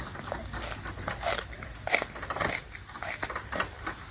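Goat biting and chewing a whole raw carrot held in a hand: a run of irregular crisp crunches, the loudest about one and a half and two seconds in.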